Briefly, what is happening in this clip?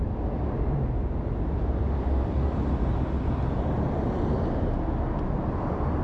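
Steady road traffic noise: cars passing on a street, swelling and fading as they go by.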